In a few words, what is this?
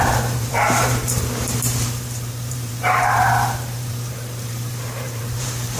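breathing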